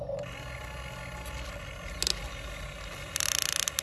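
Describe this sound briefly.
Huina remote-control excavator's small electric motors whining steadily as the arm swings the bucket down.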